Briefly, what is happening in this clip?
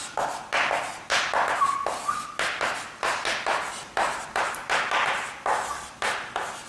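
Writing on a lecture board: a quick run of sharp taps and scratches, one for each stroke.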